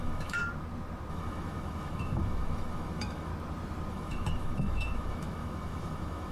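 Peeled hard-boiled eggs dropped one by one into a glass mason jar of pickle brine. They clink against the glass with short ringing tones, and land with a few soft thuds in the liquid.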